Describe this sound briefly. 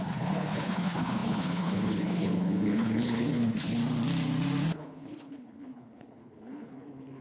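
Rally car engine revving hard as the car drives through a water crossing, throwing up spray.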